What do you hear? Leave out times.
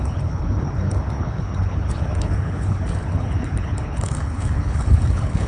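Steady low rumble of outdoor background noise, with faint scattered high-pitched ticks over it.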